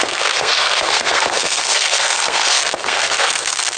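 Fireworks and firecrackers going off all at once: a dense, unbroken crackle of overlapping sharp bangs.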